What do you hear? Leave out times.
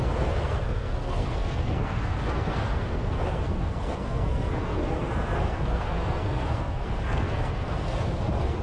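Sea waves washing and splashing against a rock breakwater, under steady wind buffeting the microphone with a low rumble.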